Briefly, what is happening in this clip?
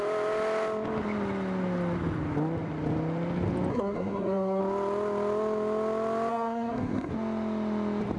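The Fisker Latigo CS's RD Sport V10 engine and exhaust under way on the road. The engine pitch climbs and eases slowly.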